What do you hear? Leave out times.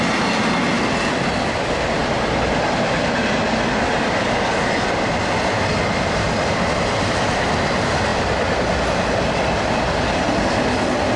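Double-stack intermodal freight train's well cars passing at speed: a loud, steady rolling noise of steel wheels on rail that keeps up without a break.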